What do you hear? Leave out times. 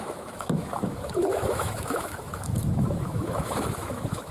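Double-bladed kayak paddle strokes: the blades dipping and pulling through the water in a series of uneven swishes and splashes as the kayak is turned round.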